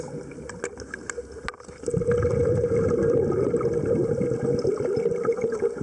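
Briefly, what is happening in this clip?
Scuba diver breathing through a regulator, heard underwater.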